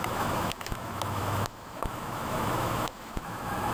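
Steady outdoor background noise with a low hum, broken by about six sharp clicks or knocks, the loudest about three seconds in.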